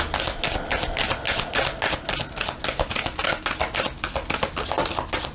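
A tarot deck being shuffled by hand, the cards slapping and riffling against each other in a fast, irregular run of small clicks.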